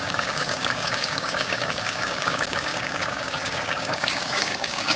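Thick curry of dry fish, brinjal and potato bubbling steadily in a steel wok, a dense run of small pops and splutters. The vegetables are cooked through.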